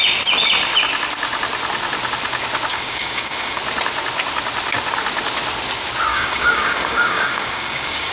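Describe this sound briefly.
Songbirds singing in woodland.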